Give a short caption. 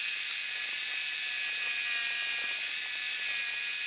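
Homemade scroll saw running steadily, its reciprocating blade cutting through a wooden board.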